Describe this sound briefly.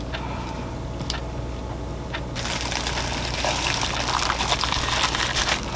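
Plastic cling film crinkling and crackling as it is wrapped tightly around a spinach tortilla roll.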